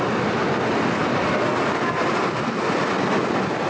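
Subway train running past the platform: a steady rush of wheel and rail noise with no distinct beats.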